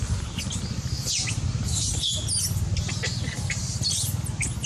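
Macaques squeaking and squealing: a run of short, high-pitched calls, several falling in pitch, over a steady low hum.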